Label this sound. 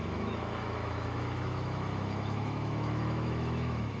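siren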